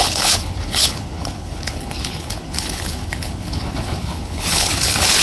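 Rustling and crinkling handling noises with scattered sharp clicks, quieter in the middle and louder again near the end, where a short low falling sound is heard.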